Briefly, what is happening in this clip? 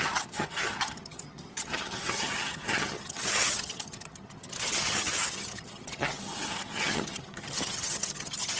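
A thin plastic bag crinkling and rustling in irregular bursts, mixed with a plastic litter scoop scraping and sifting through granular cat litter.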